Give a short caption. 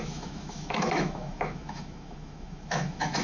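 Screwdriver turning the screw in the knob of a rotary main switch, with faint scattered clicks and scrapes of metal and plastic.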